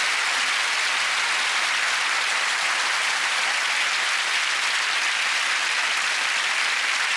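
Studio audience applauding steadily, a dense even clapping with no voices over it.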